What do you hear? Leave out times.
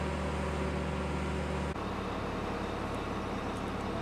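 Engine of a large boom-type container handler (reach stacker) running.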